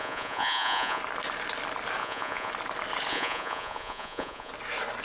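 Budaejjigae stew simmering in an electric skillet, a steady bubbling with many small pops. Close mouth sounds of eating come over it, loudest about half a second in.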